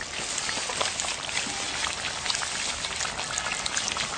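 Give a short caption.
Tomato and fish curry simmering in a karahi over a wood fire: a steady crackling and popping of bubbling liquid with many small pops.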